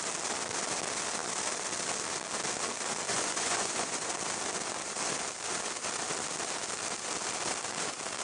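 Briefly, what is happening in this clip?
Fire burning steadily, a continuous crackling hiss dotted with many small pops.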